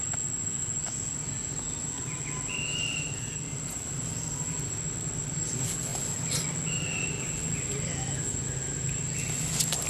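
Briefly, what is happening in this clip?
Outdoor ambience: a steady high-pitched insect drone over a low steady hum.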